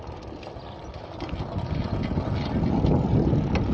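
Wind rumbling on the microphone of a rider on a moving bicycle, growing louder about one and a half seconds in.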